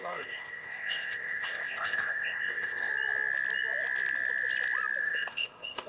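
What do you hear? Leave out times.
Frogs calling at a pond.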